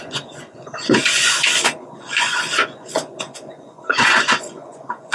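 Fingers pressing and rubbing a self-adhesive LED strip down onto an old fluorescent fixture's reflector: about four soft rubbing scrapes, each under a second, with scattered light clicks and taps.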